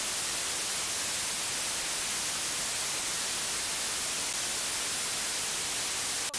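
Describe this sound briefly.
Loud, steady static hiss like white noise, standing in for the programme sound as a signal or recording fault.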